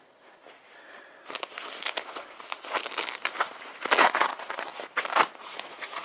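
Rustling and crumpling of ripstop fabric as a hand handles a black combat uniform's trousers, in irregular bursts that start about a second in and peak twice, around three and a half and four and a half seconds in.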